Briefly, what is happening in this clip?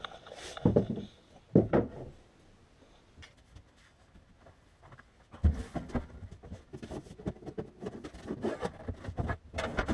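Table saw cutting sheet material.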